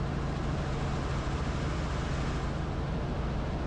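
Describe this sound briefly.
Helicopter in flight: steady, loud rotor and engine noise with a low hum.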